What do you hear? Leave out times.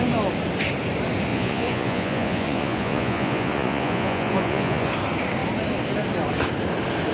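Steady rushing noise, even and unbroken, with faint voices now and then.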